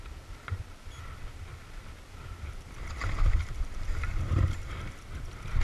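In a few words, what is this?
skis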